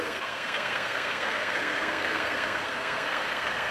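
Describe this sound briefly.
Street ambience of traffic and vehicle engines mixed with indistinct voices, its character changing abruptly several times as the shots change.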